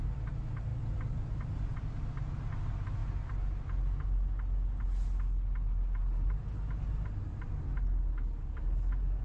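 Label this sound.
truck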